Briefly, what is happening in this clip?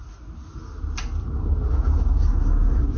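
A glue stick rubbed back and forth over a strip of patterned paper on a craft mat.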